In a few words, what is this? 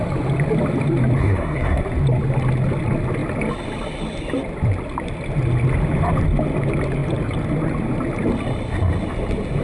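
scuba regulator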